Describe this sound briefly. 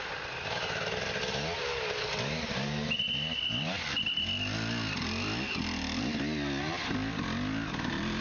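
Off-road enduro motorcycle engine revving up and down over and over as the bike climbs a rough dirt trail under hard throttle.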